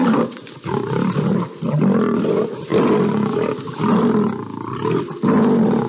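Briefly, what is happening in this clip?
Lions fighting, roaring in a rapid run of loud bursts one after another.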